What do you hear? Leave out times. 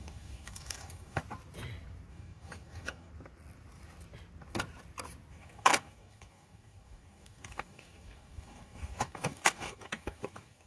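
Scattered small metallic clicks, clinks and scrapes of hand tools and wires as the power wires are unfastened from an air conditioner condensing unit's contactor, over a low rumble.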